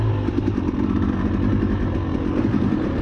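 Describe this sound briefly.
KTM 350 EXC-F single-cylinder four-stroke dirt bike engine running under way, its revs rising and falling with the throttle.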